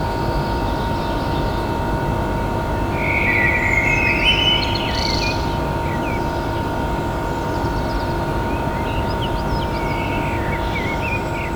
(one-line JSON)
{"title": "Wellington Sq., Oxford, UK - early birds, ventilation, night", "date": "2014-03-13 03:45:00", "description": "for some reason, blackbirds started to sing deep at a cold and foggy night.\nAfter a minute, a ventilation from an opposite basement started to hum.\n(Sony PCM D50)", "latitude": "51.76", "longitude": "-1.26", "altitude": "65", "timezone": "Europe/London"}